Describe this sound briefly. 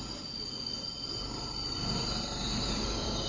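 Italo ETR625 electric multiple unit rolling slowly past along the platform: a rumble of wheels and bogies under steady high-pitched whining and squealing tones.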